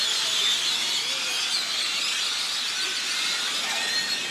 Parque España, San José, Costa Rica - Birds at dusk
A large tree full of birds. Not sure what species. Zoom H2 with highpass filter post processing.